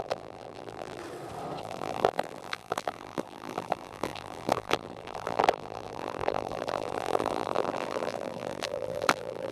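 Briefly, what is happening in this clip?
Skateboard wheels rolling on asphalt.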